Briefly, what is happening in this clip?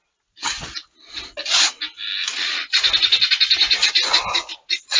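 Steel shovel scraping through and tossing dry concrete mix, spreading it in a slab form for a dry pour: a run of gritty scrapes and slides.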